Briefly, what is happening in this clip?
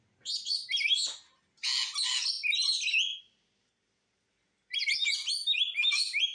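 Lory giving a long run of loud, harsh, shrill screeching calls, each a short burst, repeated in quick succession.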